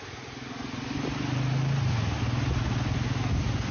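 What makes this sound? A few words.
motorcycle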